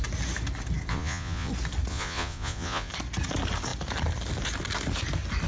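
Puppies' paws scrabbling and tapping on a rug and floor as they play: a quick, irregular run of small clicks and taps.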